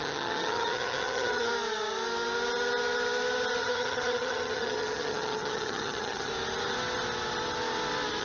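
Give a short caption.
ZMR250 racing quadcopter's four Cobra 2204 1960kv brushless motors and Gemfan 5030 propellers whining in flight, heard close from the quad's onboard camera. The pitch dips sharply several times and climbs back as the throttle is eased off and opened again.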